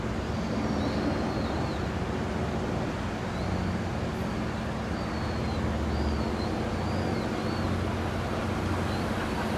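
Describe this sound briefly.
Steady low engine drone with a few constant tones, over a constant rushing noise of outdoor traffic. Faint high chirps come and go above it.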